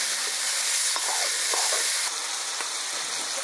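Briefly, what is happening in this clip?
Chicken curry frying and sizzling steadily in oil in a steel wok over a wood fire.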